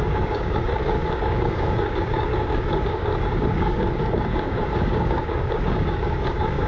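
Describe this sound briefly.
Riding a scooter: continuous wheel and road rumble with wind on the microphone and a steady whine.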